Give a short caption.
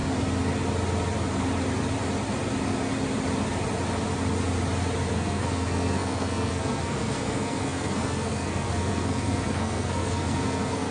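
Steady mechanical hum and rushing air of running industrial equipment, with several steady tones.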